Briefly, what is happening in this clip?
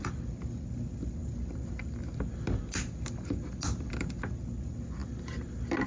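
Irregular clicks, taps and knocks of a plastic toy train chassis and small parts being handled and set down on a hard workbench.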